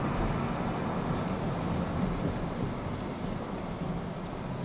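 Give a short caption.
Car cabin noise while driving slowly.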